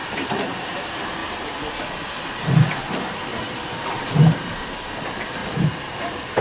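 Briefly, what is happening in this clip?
Steam locomotive of class 35.10 rolling slowly past, with a steady hiss of steam escaping from its cylinders. Soft low thumps come at uneven intervals, and sharp clicks are scattered throughout.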